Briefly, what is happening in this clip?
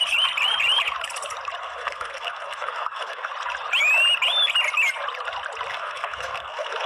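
Running water trickling steadily.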